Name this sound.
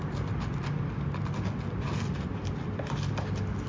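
kitchen knife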